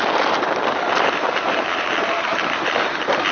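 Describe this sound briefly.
BMW K1200R Sport's inline-four engine on the move, rising in pitch several times as it accelerates, under a steady wash of wind and rain noise.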